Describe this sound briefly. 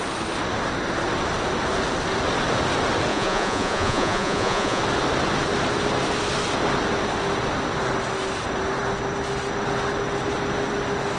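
Banana Hobby P-38 radio-control model's electric motors and propellers running in flight, heard from an onboard camera over steady wind rush.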